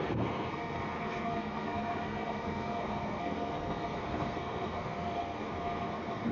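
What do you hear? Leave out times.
Centre-pivot irrigation wheel gearbox with a 50:1 reduction running under test, driven through a shaft by an electric drive motor: a steady mechanical hum with several constant whining tones.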